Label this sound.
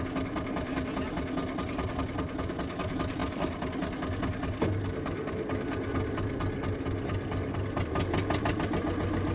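boat engine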